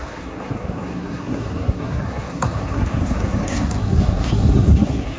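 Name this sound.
wind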